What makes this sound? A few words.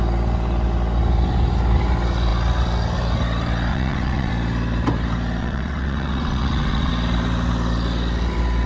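tractor engine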